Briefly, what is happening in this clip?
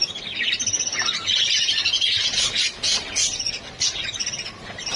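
Pet budgerigars chirping and chattering continuously, a dense twittering that never breaks.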